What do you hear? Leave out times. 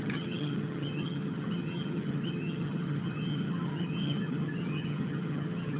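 Osprey calling.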